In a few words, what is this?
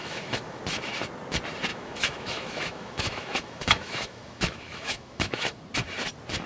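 rubbing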